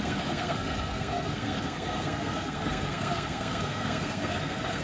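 Radial engines of a Boeing B-17G Flying Fortress idling steadily just after start-up, an even, unchanging drone. The B-17G's engines are Wright R-1820 Cyclone nine-cylinder radials.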